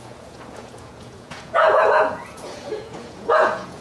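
A dog barking twice: one bark about two seconds in and a shorter one near the end, over quiet room tone.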